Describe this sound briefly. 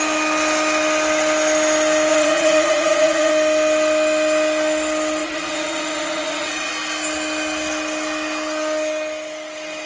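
CNC router spindle whining at a steady high pitch while an end mill machines aluminium.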